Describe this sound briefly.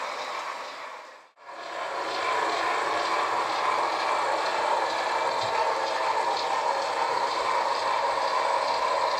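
HO-scale model freight train running on the layout's track: a steady rolling hiss of wheels and running gear.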